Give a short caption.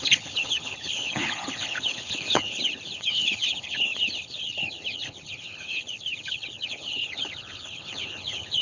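A pen full of young chickens peeping without a break, many high chirps overlapping into a constant chatter.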